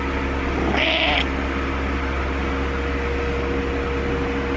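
Domestic cat giving one short meow about a second in.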